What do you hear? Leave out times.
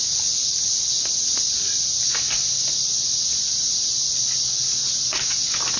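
Insects droning steadily with a high, even buzz, with a few faint snaps mixed in.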